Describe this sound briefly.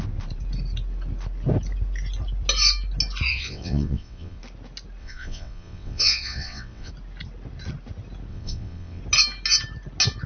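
A metal spoon clinking and scraping against a glass plate in many short, sharp strikes, between mouthfuls of soupy rice being eaten.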